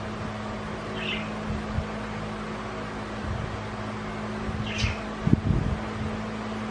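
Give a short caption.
Steady household hum and hiss of a running fan-like machine.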